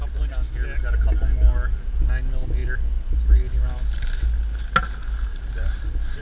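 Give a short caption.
Wind buffeting the microphone with a steady low rumble, over crinkling of plastic sheeting and handling of the rubber-filled drum.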